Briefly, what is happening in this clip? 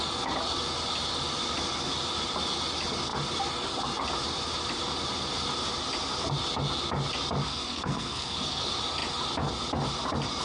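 A band sawmill running with its blade cutting through a mahogany slab: a steady high hiss throughout.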